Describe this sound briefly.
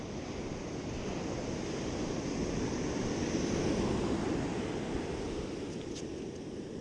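Ocean surf breaking and washing up a sandy beach, the noise swelling and easing several times as waves come in.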